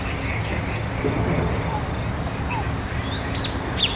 Wetlands, Bird sounds
Zoom H2n MS+XY
Nantou County, Taiwan